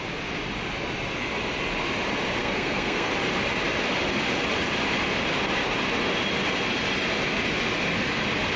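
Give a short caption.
Steam locomotive 34027 'Taw Valley', a rebuilt Bulleid West Country class Pacific, venting steam in a steady loud hiss that swells and eases slowly, with no chuffing beat.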